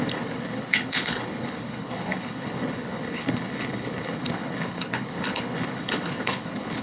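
Light, scattered clicks and taps of a screwdriver working screws and plastic parts on a Prusa i3 MK3 3D printer, with a quick cluster of sharper clicks about a second in.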